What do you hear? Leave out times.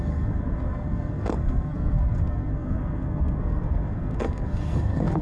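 Steady low rumble of wind and water on the microphone, with scattered clicks and knocks from a spinning rod and reel being handled in a kayak.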